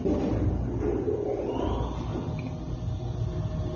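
A single thud about a quarter second in, then a low steady rumble with faint scuffing and rustling: footsteps on stairs and a handheld camera being moved about.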